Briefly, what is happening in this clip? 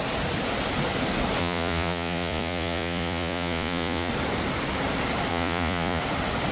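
Twin waterfall pouring into a rock pool: a steady rush of falling and splashing water.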